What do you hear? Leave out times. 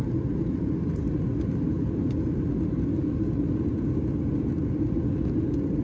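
Steady drone of a Boeing 737's jet engines and the rushing air, heard inside the cabin while the airliner climbs after takeoff.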